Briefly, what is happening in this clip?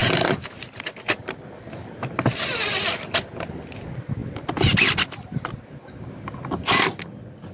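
Cordless impact driver running in several short bursts, driving in the screws that hold down a plastic air filter housing lid, with clicks and knocks of the plastic lid and tool between the bursts.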